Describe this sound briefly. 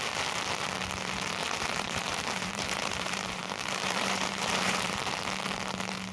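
Heavy rain falling, with many sharp drops striking close to the microphone.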